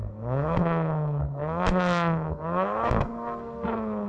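Honda Civic Type R FK8's turbocharged 2.0-litre four-cylinder free-revving in quick blips through an XForce stainless cat-back exhaust with its VAREX valve open. The pitch climbs and falls about four times, with sharp cracks near the tops of the revs.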